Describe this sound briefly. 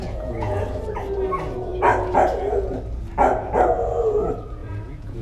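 Dogs in a shelter kennel barking and yelping repeatedly, with whining, sliding calls between the barks, over a steady low hum.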